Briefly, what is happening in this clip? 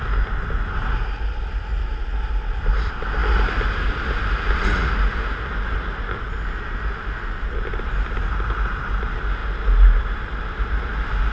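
Wind of paraglider flight buffeting an action camera's microphone: a steady low rumble with a rushing hiss.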